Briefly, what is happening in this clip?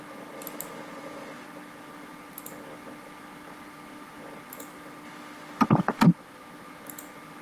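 Clicks of a computer mouse and keys picked up by a desk microphone.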